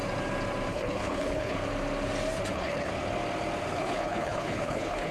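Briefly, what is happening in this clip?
Massey Ferguson tractor engine running as heard from inside the cab.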